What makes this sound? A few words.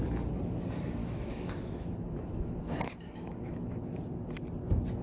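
poles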